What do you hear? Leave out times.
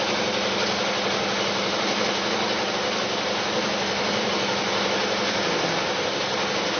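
A steady machine drone like a running engine.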